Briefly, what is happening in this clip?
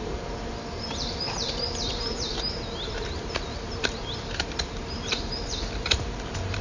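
Backpack zipper pulled in short strokes, with rustling, clicks and knocks as the pack is opened and rummaged through.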